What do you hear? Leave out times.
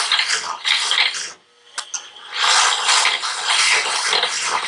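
Homemade power hacksaw driven by a washing machine motor, running with a dense, fast metallic rattle and clatter.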